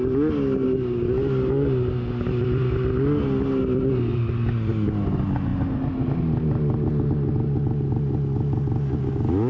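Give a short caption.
Two-stroke mountain snowmobile engine heard from the rider's seat.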